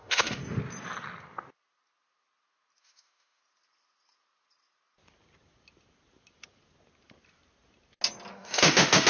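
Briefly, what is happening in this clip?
NSV 12.7 mm heavy machine gun firing.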